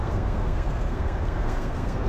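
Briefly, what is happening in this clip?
Steady engine and road rumble of a non-AC coach bus running along a highway, heard from inside the bus.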